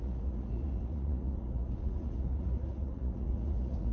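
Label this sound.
car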